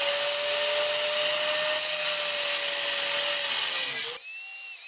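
Angle grinder cutting into a steel bolt head: a steady motor whine under a harsh hiss of grinding. About four seconds in it comes off the metal and the whine jumps higher as it runs free.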